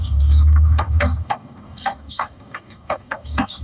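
Computer keyboard keys being typed, about a dozen faint, irregular clicks. A low hum sits under the first second and a half, then stops.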